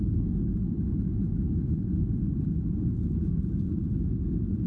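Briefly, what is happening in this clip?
Jet airliner cabin noise heard inside the cabin: a loud, steady low roar of the engines and the rumble of the wheels as the plane rolls along the runway.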